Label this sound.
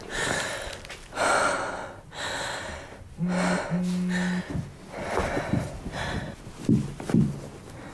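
breathing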